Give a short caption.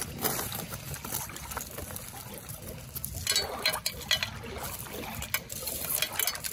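Hands in cotton work gloves sifting through ash and charred wood, with crunching, rustling and light scraping of charcoal pieces on a slotted metal grate.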